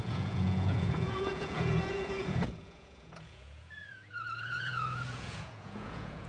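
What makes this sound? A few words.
minivan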